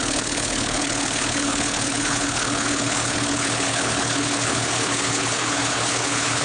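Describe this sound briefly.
Vibratory deburring tumbler running: a steady machine hum under a dense, even hiss of triangular tumbling media churning in the vibrating tub.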